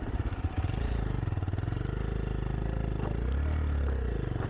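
Motorcycle engine revving up and easing off twice as the bike pulls on loose, muddy gravel where it skids.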